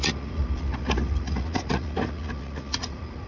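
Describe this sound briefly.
Scattered light clicks and clinks, three of them sharper than the rest, over a steady low rumble, as tools and parts are handled during work on a vehicle.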